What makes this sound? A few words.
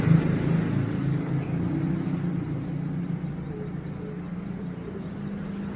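vehicle engine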